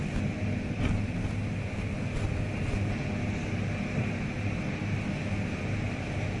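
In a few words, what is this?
motorboat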